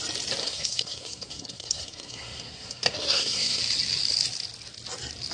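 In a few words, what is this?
frying oil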